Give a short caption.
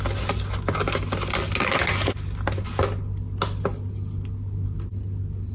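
Scattered clinks, taps and knocks of small hard objects being handled, over a steady low hum.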